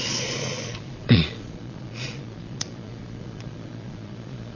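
A man's breathy laugh, then a short low vocal sound that falls in pitch, a faint breath and a few faint clicks, over a steady low hum.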